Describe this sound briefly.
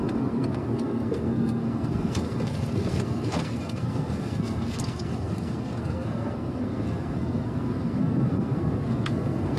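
Car driving, heard from inside the cabin.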